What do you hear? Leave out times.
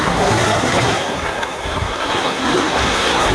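Sea waves washing against shoreline rocks.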